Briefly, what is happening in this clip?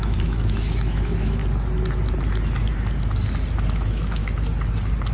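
Two kittens lapping runny food from small bowls: a steady patter of quick wet clicks, over a low steady hum.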